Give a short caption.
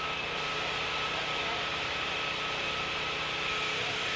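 An engine running steadily at constant speed, with a high whine held at one pitch.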